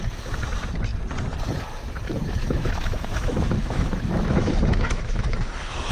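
Wind buffeting the camera microphone on a mountain bike descending a dirt trail at speed, over a steady low rumble of tyres on the ground and the bike's scattered rattles and clicks.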